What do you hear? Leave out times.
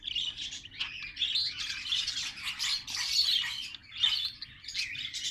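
Budgerigars chattering and warbling without pause, a dense run of quick chirps and warbles: the chatter of a courting pair.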